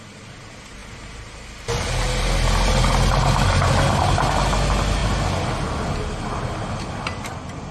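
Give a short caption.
A few sharp clicks as the controls of a UDT UCS-45S two-stroke chainsaw are worked.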